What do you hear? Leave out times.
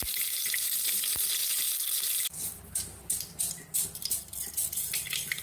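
Food frying in a hot pot.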